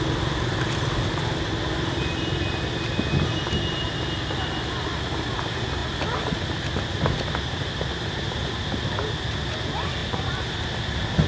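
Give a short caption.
Steady outdoor background noise with a low hum and faint distant voices.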